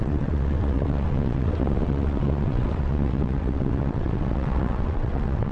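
Steady low rumble of a car driving, with road noise and wind buffeting the camera microphone.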